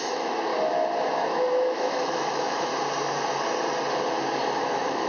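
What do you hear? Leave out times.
R68 subway train leaving the station.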